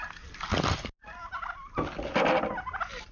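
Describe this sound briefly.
Farmyard poultry calling in repeated rapid warbling runs, with several sharp knocks of firewood being dropped and split with a blade.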